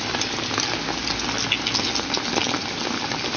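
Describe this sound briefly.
Steady hiss of heavy rain falling on a wet street and on an open umbrella overhead.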